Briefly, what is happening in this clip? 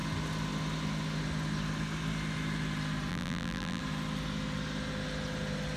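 Mitsubishi Minicab kei truck's small engine idling steadily.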